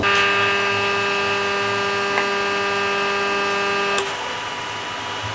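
Steady electrical hum made of several even tones, cut off by a short click about four seconds in, leaving only a faint hiss.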